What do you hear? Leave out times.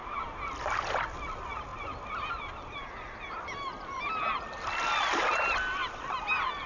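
Beach ambience.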